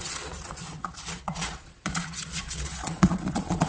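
Wire balloon whisk beating thin cake batter by hand in a bowl, its wires tapping and clicking rapidly against the bowl's sides, with a brief pause about halfway.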